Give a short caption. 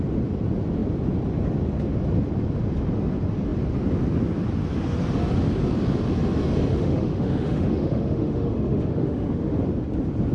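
UTV running steadily as it drives along a gravel road, engine and tyre noise mixed with wind buffeting an open-cab microphone.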